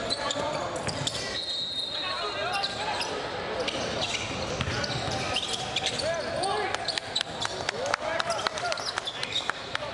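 A basketball bouncing on a hardwood gym floor as players dribble, with a quick run of bounces from about six and a half seconds in. Players' and spectators' voices echo through the large hall.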